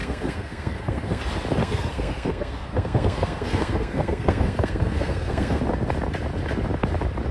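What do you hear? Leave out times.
Freight train of autorack cars rolling past, steel wheels on the rails making a steady rumble with a continuous run of clicks and clacks over the joints.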